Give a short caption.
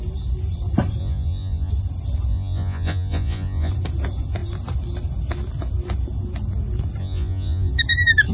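Baby monkey giving high, wavering squeaky calls.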